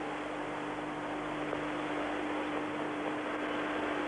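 Steady hiss with a low mains hum from an old home videotape recording of a television broadcast, with a faint click about 1.5 s in.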